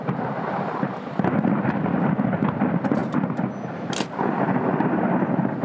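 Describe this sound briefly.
Fireworks going off over a steady rumble, in a dense run of many small cracks.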